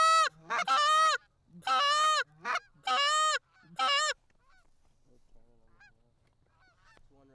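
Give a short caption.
Canada geese honking.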